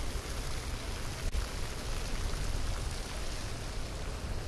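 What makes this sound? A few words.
wind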